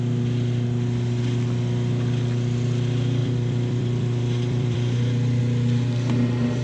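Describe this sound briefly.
Rosco 350 three-spindle paper drill running, its motor and spindles giving a steady, even hum.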